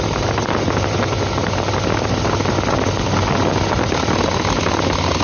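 Harley-Davidson V-twin engine running steadily as the motorcycle cruises, with a low even hum under rushing wind noise on the microphone.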